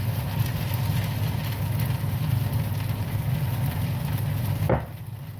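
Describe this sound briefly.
Rice noodles sizzling in a wok as they are stir-fried and tossed with a spatula.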